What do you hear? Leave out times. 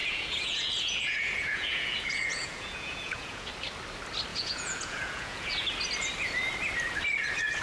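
Eurasian blackbird singing.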